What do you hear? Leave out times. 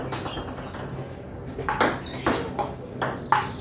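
Table tennis ball being hit and bouncing in a rally.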